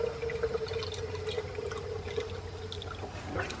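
Water from a garden hose running into a fish tank: a steady trickle with a faint steady tone that fades out shortly before the end.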